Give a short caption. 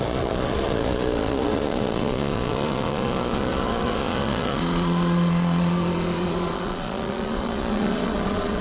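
MGB race car's 1.8-litre B-series four-cylinder engine at racing revs, heard from inside the car.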